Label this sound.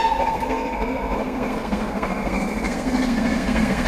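steam locomotive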